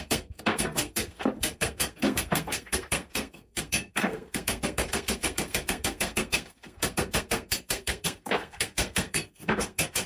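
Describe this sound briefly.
Hand hammer striking a steel chisel, chasing a groove into a brick-and-mortar wall.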